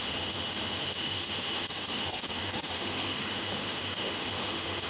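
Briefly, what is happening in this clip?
A hand beating and mixing thick urad dal batter in a bowl: soft, irregular wet squelches and pats over a steady background hiss.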